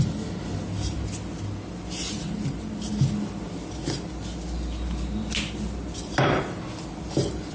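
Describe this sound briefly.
Scattered knocks and taps of a wooden rolling pin and utensils on a kitchen countertop as dough is rolled out and handled.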